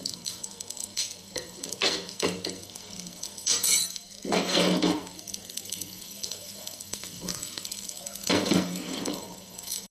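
Chana dal dosa batter sizzling and crackling on a hot tawa as it crisps, with steady hiss and many sharp little pops. Two louder swells of hiss come about four and a half seconds in and near the end, and the sound cuts off suddenly just before the end.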